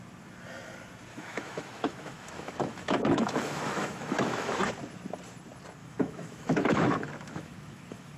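A car door is opened and a person climbs out of the driver's seat, with a series of clicks and knocks. The door is then slammed shut near the end, the loudest sound.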